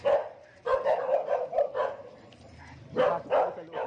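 Dog barking in short, loud bursts, with a quick run of barks between about one and two seconds in and more barks near the end.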